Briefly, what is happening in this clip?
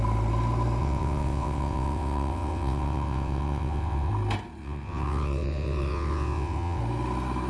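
Heavy diesel machinery engines running hard, revs rising and falling with several brief drops, as a JCB backhoe loader and a New Holland tractor work to free the tractor from mud.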